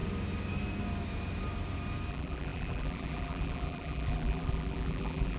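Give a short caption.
John Deere 350D LC excavator's diesel engine running steadily under load.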